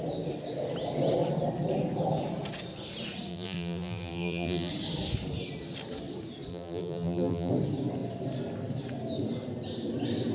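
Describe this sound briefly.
Small birds chirping and trilling, with doves cooing lower down and a few sharp clicks.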